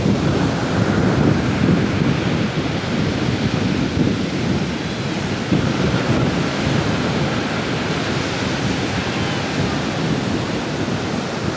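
Ocean surf washing onto a beach, a steady rushing noise, with wind buffeting the microphone.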